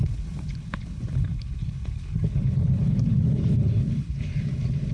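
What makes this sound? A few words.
underwater ambience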